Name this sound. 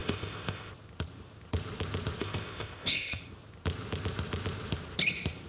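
basketball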